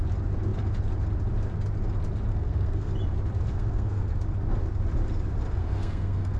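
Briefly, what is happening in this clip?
City bus driving, heard from inside: a steady low engine and drivetrain drone over road noise, with a few light clicks and rattles.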